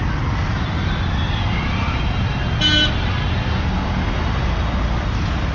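Road vehicle and traffic noise: a steady low engine and road rumble, with one short horn toot about three seconds in.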